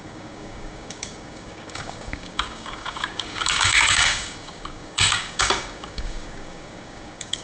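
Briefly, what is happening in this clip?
Typing on a computer keyboard.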